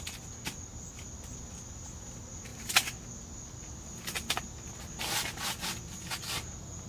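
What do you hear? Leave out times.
Steady high-pitched chorus of insects on a summer evening, with a few scattered clicks and knocks.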